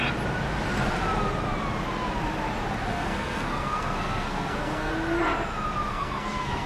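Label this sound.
siren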